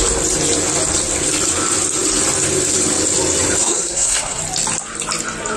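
Kitchen tap running into a plastic bowl of cut yardlong beans in a stainless steel sink, water splashing as hands stir and rub the beans to wash them. The splashing gets a little quieter about four seconds in.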